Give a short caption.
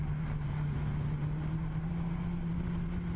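Opel GT's four-cylinder engine idling, heard close up from a car-mounted camera.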